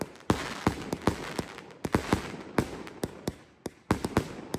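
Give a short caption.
Consumer firework cake (Master #6) firing.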